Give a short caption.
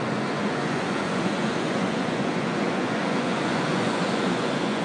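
KiHa 183 series diesel multiple unit (North Rainbow Express) pulling out of a station.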